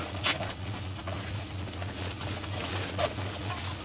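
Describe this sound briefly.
Helicopter cockpit with its electrics switched on: a steady low hum and scattered clicks as switches on the instrument panel are worked.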